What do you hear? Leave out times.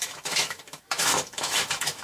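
Handling noise as multimeter test leads and probes are picked up and laid on a workbench.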